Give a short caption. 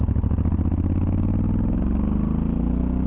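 Yamaha Super Tenere's parallel-twin engine heard onboard while riding.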